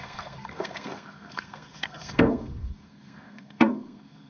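Two sudden splashing knocks, about a second and a half apart, as a hooked smallmouth bass is brought to the side of a small boat and netted, over light water noise.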